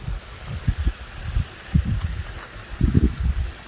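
Small rock waterfall pouring into a garden koi pond, a steady watery rush, under irregular low thumps and rumbles close to the microphone.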